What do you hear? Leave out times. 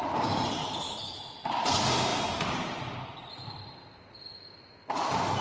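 Racquetball rally: five sharp, loud hits of the ball off racquets and walls, each ringing out in the court's long echo. Between the hits come a few faint high squeaks of shoes on the wood floor.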